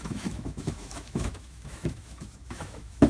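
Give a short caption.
Corrugated cardboard box being flexed and handled, bent back the other way: scattered knocks and scuffs of the cardboard.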